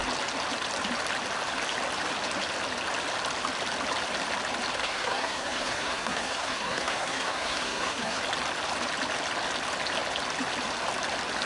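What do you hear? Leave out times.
Small shallow forest creek flowing steadily over rocks, a faint, even rush of water.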